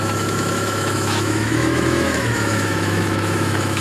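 Boat engine running steadily at low speed: a low hum with a thin, steady higher whine over it.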